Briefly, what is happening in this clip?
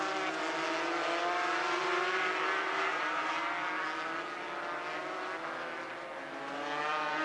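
Two 500cc two-stroke V4 Grand Prix motorcycles, a Honda NSR500 and a Suzuki RGV500, running hard at high revs close together.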